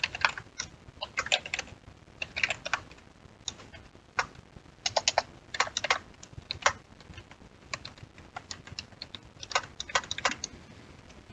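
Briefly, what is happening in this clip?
Typing on a computer keyboard.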